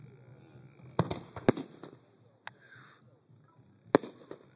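Aerial fireworks shells bursting: two bangs close together about a second in, a sharper crack in the middle, and the loudest bang near the end.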